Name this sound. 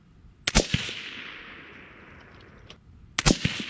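rifle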